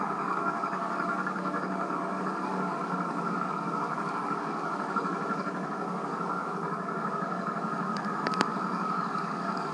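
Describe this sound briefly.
Vintage farm tractors driving past, their engines running steadily, heard as played back through a television's speaker.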